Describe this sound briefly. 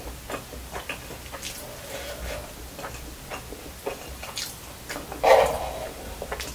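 Metal spoon scraping and clinking against the cooker's nonstick pan as fried rice is scooped up. Scattered small clicks run throughout.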